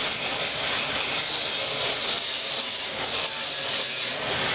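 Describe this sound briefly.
A high-speed power cutting tool running with a high whine in two spells.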